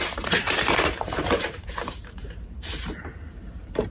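Paper rustling as an envelope is opened and a greeting card taken out: a cluster of rustles in the first second and a half, a shorter one about three seconds in, and a light click near the end.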